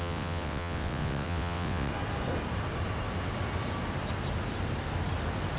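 Outdoor ambience: a steady low rumble with small birds chirping short high trills several times.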